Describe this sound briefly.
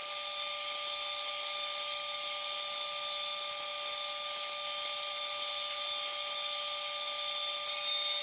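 Metal lathe turning a 1144 stress-proof steel bar with an indexable insert tool: a steady high machining whine made of several constant tones over hiss.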